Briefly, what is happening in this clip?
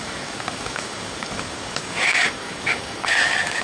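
Pet rat sniffing and nosing right at the camera microphone, in short bursts of breathy noise.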